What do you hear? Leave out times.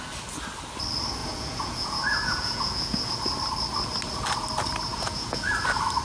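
Forest insects trilling in a high, steady, fast-pulsing drone.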